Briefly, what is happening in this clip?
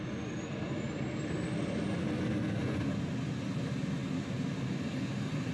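Aircraft engine roar with a whine that rises steadily in pitch as it grows louder, like a plane passing overhead.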